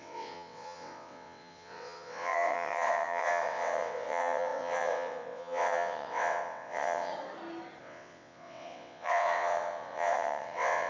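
Dog barking off-camera in an animal shelter kennel: a run of about ten barks at roughly two a second, then after a short pause three more near the end.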